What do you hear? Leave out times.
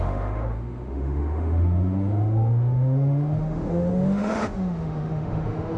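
An 800-whp Mitsubishi Lancer Evolution X's turbocharged 2.0-litre four-cylinder accelerating hard, heard from inside the cabin. The engine's pitch climbs through the revs again and again and drops back at each gear change.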